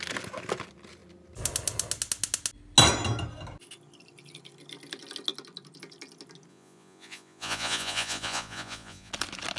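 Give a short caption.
Paper-foil hot cocoa mix sachets and their cardboard box being handled: crinkling and rustling in short bursts, with light taps.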